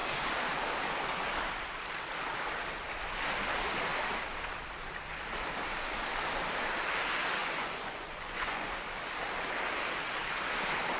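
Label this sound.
waves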